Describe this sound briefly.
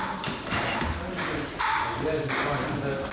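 Footsteps walking at a steady pace across hard floors.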